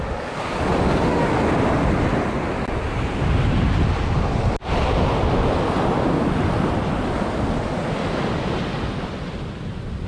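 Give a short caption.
Small surf breaking and washing up a sandy beach, rising and falling, with wind buffeting the microphone.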